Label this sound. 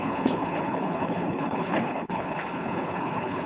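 drill press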